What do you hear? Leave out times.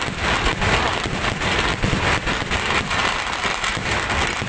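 Kerala temple-festival fireworks.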